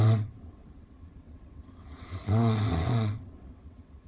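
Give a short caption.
Caucasian Shepherd dog snoring in its sleep.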